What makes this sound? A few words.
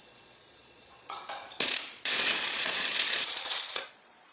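welder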